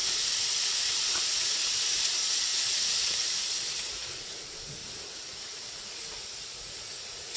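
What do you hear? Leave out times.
Food sizzling in a frying pan.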